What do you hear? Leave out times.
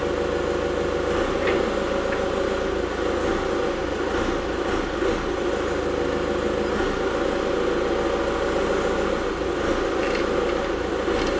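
Diesel engine of a John Deere 120 excavator idling steadily.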